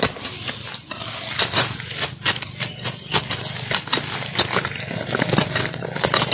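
Dry twigs and leaf litter crackling and snapping underfoot and against the body, with irregular sharp cracks, as someone pushes through dry brush. A low steady hum sets in about half a second in.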